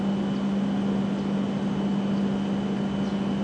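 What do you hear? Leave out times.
Steady station-platform ambience: a constant low hum with a faint high whine above an even background hiss, unchanged as the Shinkansen train comes into view.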